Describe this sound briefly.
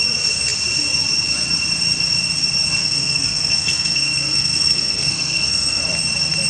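Insects droning steadily at two high pitches, with a low rumble underneath.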